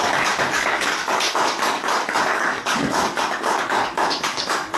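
A small group of people applauding: many hands clapping quickly and steadily.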